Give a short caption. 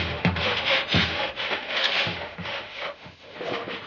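Footsteps swishing through tall grass: an uneven rustle with soft, irregular steps.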